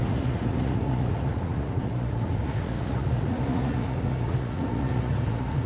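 Steady rumbling ambience of an underground metro station with a train at the platform: a loud, even low roar with faint humming tones coming and going.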